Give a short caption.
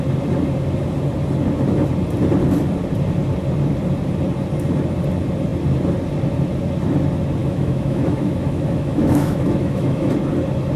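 Inside a JR Hokkaido 721 series 0-subseries electric multiple unit running at steady speed: a loud, even rumble of wheels on rail with a steady hum from its thyristor phase-controlled traction equipment, broken now and then by sharp clicks from the track.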